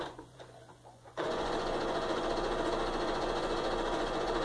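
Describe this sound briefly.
Electric domestic sewing machine running at a steady speed, stitching a long straight seam through quilting cotton strips.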